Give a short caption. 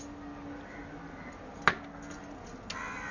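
Sharp clicks and knocks from handling the cut fish and the steel plate.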